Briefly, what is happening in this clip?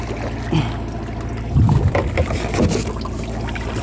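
A small fishing boat's motor humming steadily, with dull thumps and knocks from handling a spinning rod and reel as line is retrieved.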